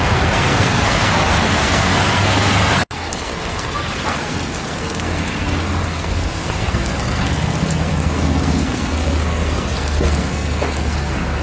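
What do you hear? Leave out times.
Steady hiss of a storm downpour.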